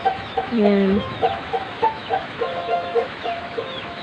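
A violin played by hand in a tune of short, repeated notes.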